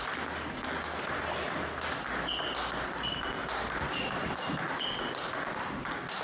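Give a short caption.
Table tennis multiball practice: a rapid, unbroken run of sharp clicks as a stream of celluloid-type plastic balls is fed, struck with flat meet strokes off a rubber-faced paddle, and bounces on the table.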